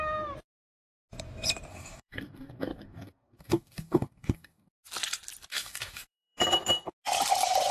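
A cat gives one short meow, then glass clinks and knocks follow as a drink is put together. Near the end, Sprite soda is poured from a bottle over ice into a glass, a steady fizzing hiss.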